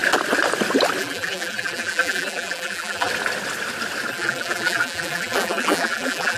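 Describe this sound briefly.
Steady trickling of running water into a pond.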